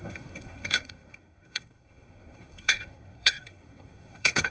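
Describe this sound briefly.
Cutlery and a plate being handled beside a frying pan.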